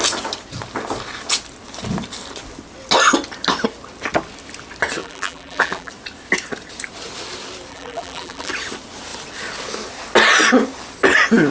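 A woman coughing in short fits, a couple of coughs about three seconds in and a louder cluster of three or four about ten and a half seconds in, the later ones into a napkin. Small wet mouth and eating clicks come in between.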